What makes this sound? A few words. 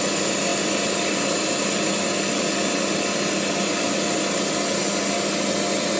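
lathe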